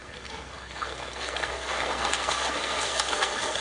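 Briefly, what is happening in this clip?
A large black dog swimming.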